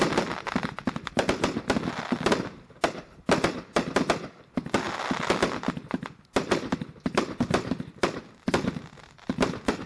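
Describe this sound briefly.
Aerial fireworks going off overhead.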